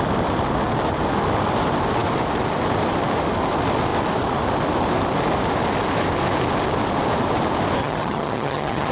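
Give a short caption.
Steady rush of airflow over a glider's canopy in flight, heard from inside the cockpit: an even, unchanging hiss-like rush with no engine tone.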